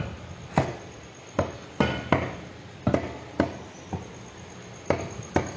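Meat cleaver chopping beef into pieces on a wooden chopping block: about ten sharp chops, unevenly spaced, roughly one every half second.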